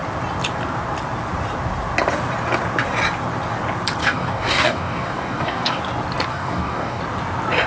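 Close-miked eating with the hand: scattered soft mouth clicks and smacks of chewing, along with fingers working food in a bowl. A steady low hum runs underneath.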